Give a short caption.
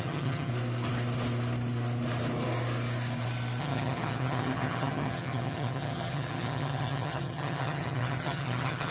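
Overhead garage door opener switched on by a relay.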